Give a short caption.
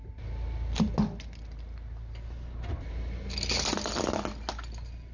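Car engine idling low while its tyre rolls over coloured crayons and pencils, which snap and crack in several sharp clusters.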